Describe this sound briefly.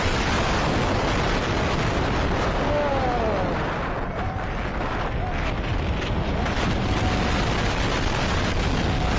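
Loud, continuous wind buffeting the microphone on the front row of a steel hyper coaster train as it plunges down the first drop and runs on through the course, with the train's rumble on the track underneath.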